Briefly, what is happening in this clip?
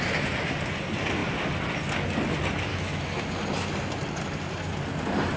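Diesel excavators working a demolition site: a steady, dense mechanical rumble over a low engine drone.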